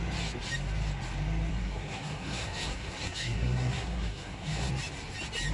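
Off-road truck engine running under load, its pitch rising and falling as the truck is driven along a flooded, muddy dirt track, with frequent short knocks and rattles over it.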